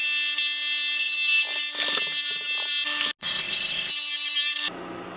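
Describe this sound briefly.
Bandsaw running with a steady hum.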